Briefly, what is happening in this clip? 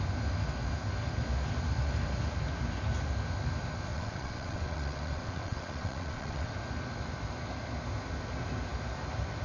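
Cabin noise of a Mercedes-Benz Citaro C2 G articulated city bus under way: a steady low rumble of engine, drivetrain and tyres on the road, with no distinct events.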